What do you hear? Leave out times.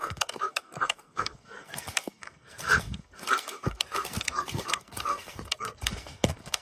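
Footsteps crunching through twigs and dry leaves on a woodland trail: a steady run of snaps and crackles.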